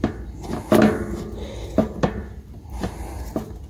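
Hand grease gun being pumped into the grease fitting of a new mower deck spindle: a handful of irregular clicks and knocks, the loudest about a second in.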